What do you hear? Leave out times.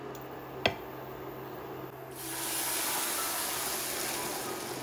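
Bulgur toasting in oil in a nonstick frying pan, stirred with a wooden spoon.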